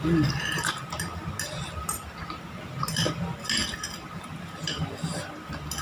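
Metal fork clinking and scraping against a plate as it gathers fried instant noodles: a handful of short, sharp clinks, the loudest a little under four seconds in.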